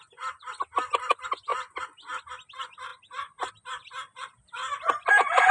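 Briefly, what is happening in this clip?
A hen clucking over a brood of chicks feeding at a bowl.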